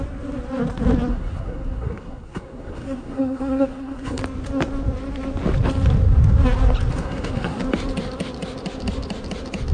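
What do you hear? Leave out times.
Honeybees buzzing around their hives, a steady hum with a constant pitch.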